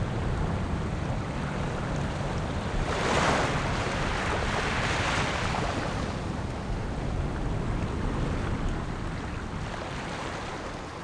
Small pier, sound of the waves
Zoom H6 +Rode NT4
Taitung County, Lanyu Township, 29 October 2014, 13:24